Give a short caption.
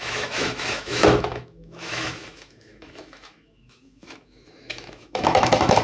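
Hands handling plastic soap tubes: irregular rubbing and scraping noises in short bursts.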